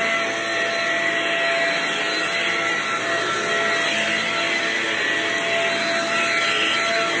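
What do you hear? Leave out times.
Cordless stick vacuum with a powered carpet floorhead running steadily as it is pushed over carpet, a constant motor whine with a high tone on top.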